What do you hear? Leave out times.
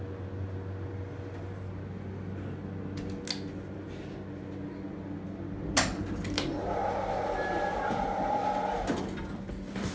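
Schindler hydraulic elevator: a steady low hum in the car.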